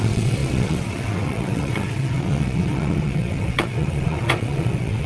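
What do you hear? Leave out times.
A steady low mechanical rumble with a hiss above it, like a motor running.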